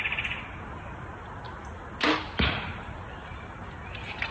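Two sharp cracks about a third of a second apart.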